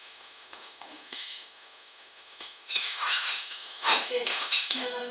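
A metal spatula stirring and scraping thick mashed pumpkin sabzi around a kadhai over a steady high hiss. The scraping and clinking strokes get louder and come thick and fast from about halfway in. The sabzi is being stirred constantly on high heat to dry off its water and keep it from sticking.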